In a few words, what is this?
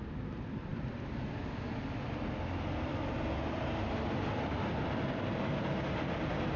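tractor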